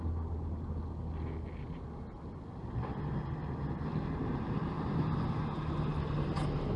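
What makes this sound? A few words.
vehicle engine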